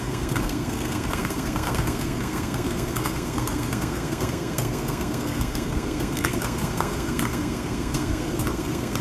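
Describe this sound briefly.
Touch typing on the OneGx1 mini laptop's small keyboard: a quick, uneven stream of key clicks that runs on without pause.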